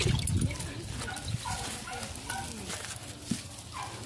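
Scattered short animal calls in the background, a few brief pitched cries repeating at irregular intervals. Louder low handling noise in the first second, and a single small knock a little after the middle.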